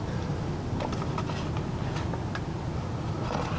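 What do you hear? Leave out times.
Hands handling a new oil filter and its cardboard box: scattered light clicks and taps.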